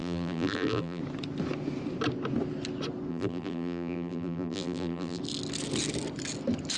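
Fishing pliers working the hooks of a lime-green lure out of a bass's mouth: repeated metallic clicking and jangling of hooks and pliers, busiest in the second half, over a steady low hum.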